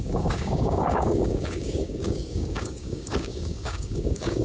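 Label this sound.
footsteps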